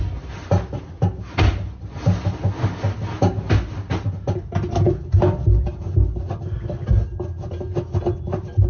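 Phillips screwdriver working the bracket and mounting-plate screws of a new electric oven bake element: the steel tip clicks, knocks and scrapes against the sheet-metal oven cavity in an irregular run of sharp clicks.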